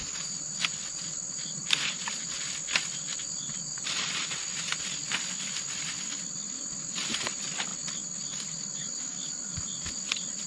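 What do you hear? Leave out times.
Forest insects droning steadily at a high pitch.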